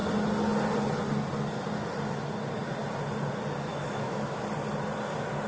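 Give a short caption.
Airbus A340-300's four CFM56 jet engines at taxi power as the airliner taxis past.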